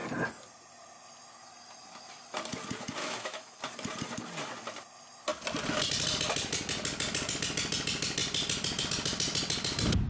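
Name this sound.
small engine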